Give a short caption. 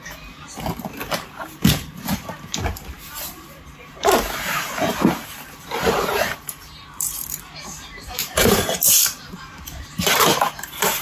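Cardboard packaging being handled: irregular taps and knocks of box panels, with two longer stretches of cardboard sliding and scraping as the inner box comes out of the shipping box.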